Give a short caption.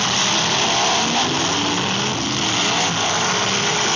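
Several demolition derby pickup trucks' engines revving at once, loud and continuous, their engine notes rising and falling over one another.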